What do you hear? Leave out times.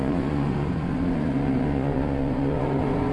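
Race car engine heard from inside the cabin, pulling hard uphill.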